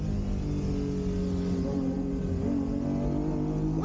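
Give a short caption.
The 1960 Ferrari 250 GT Drogo's V12 engine under way, heard from inside the cabin. Its note falls and climbs several times as the throttle and revs change.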